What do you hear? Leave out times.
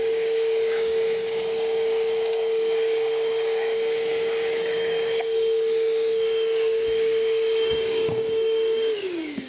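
Milwaukee M18 cordless wet/dry vacuum running with a steady whine while its hose nozzle sucks sawdust and small debris out of drilled holes.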